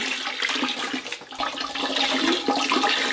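Liquid ceramic glaze poured from a cup over a clay platter, splashing and trickling back into a bucket of glaze.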